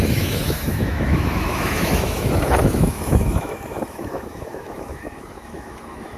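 Wind buffeting the microphone, a loud, ragged low rumble that drops off suddenly about three and a half seconds in, leaving only a faint outdoor background.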